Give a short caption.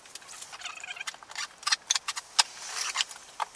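Metal threaded rods being handled against drilled wooden boards: irregular clinks, rattles and scrapes, with a few sharper knocks.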